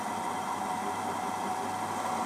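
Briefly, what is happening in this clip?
A few light clicks and knocks of handling.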